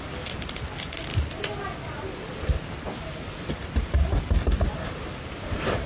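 Putty with sprinkles mixed in being squeezed and pressed by hand, giving quiet crackles and clicks: a light cluster about half a second in and a louder run of clicks around four seconds in.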